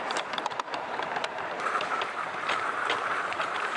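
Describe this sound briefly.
Garden-scale live steam locomotive running, heard from the wagon it pulls: clicking from the wheels and track over a steady hiss.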